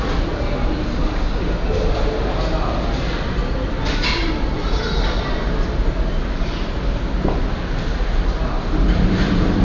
In supermarkets
Binaural recordings
Sony PCM D100+ Soundman OKM II
Tamsui District, New Taipei City, Taiwan